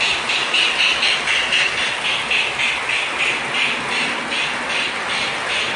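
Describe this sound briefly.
O scale toy electric train running on three-rail track: a steady mechanical whir and rattle of the locomotive and cars, with an even, fast pulse of wheels clicking along the rails.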